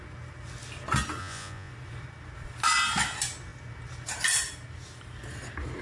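Stainless-steel pot lid clanking against a cooking pan as it is handled: four sharp metallic knocks, the loudest about two and a half seconds in with a brief ring.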